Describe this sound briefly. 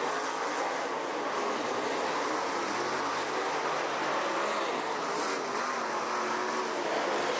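Several dirt late model race cars' V8 engines running hard as they lap a dirt oval, a dense steady din whose pitch wavers up and down as the cars go through the turns.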